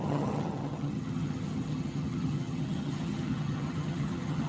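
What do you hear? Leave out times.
Boeing 737-800's CFM56-7B jet engines running at idle, a steady low rumble.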